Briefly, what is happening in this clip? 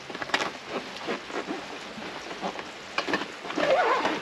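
Rain falling steadily, with scattered sharp drop ticks and a few louder rustling knocks.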